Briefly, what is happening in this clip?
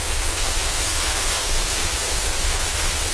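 Steady, loud hiss like static, with a low hum underneath, unchanging throughout.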